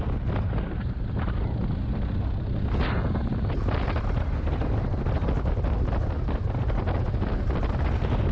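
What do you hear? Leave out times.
Wind buffeting the microphone of a camera riding on a BMW R 1250 GS motorcycle: a loud, steady low rumble broken by frequent short gusts. The bike's boxer-twin engine and road noise run underneath.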